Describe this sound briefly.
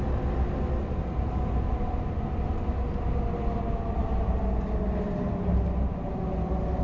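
Scania R580's V8 diesel engine and tyre noise heard from inside the cab of the loaded truck, a steady drone with the engine note slowly drifting in pitch.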